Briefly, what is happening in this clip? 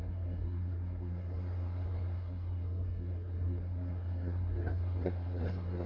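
MBTA Commuter Rail train's bilevel coaches rolling past on the track, over a steady low drone.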